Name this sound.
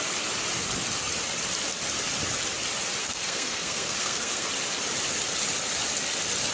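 water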